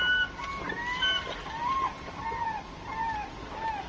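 Birds calling again and again in short rising-and-falling notes, some with a higher clear whistle, over a steady low background rush.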